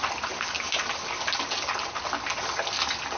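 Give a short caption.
A litter of puppies eating dry kibble together from a metal multi-bowl feeder: a steady, dense crunching and clicking of many small bites.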